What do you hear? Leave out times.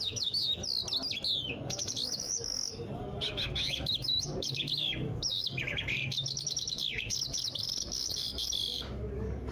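Caged lark, kept as an 'Irani jal' songbird, singing a long run of rapid chirps, trills and whistled notes, broken by a few short pauses.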